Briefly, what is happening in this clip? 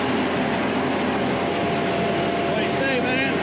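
Mahindra tractor's diesel engine running steadily under load from close by, pulling a dirt-loaded dump trailer uphill in soft ground.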